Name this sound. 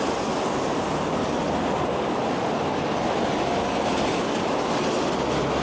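wind and traffic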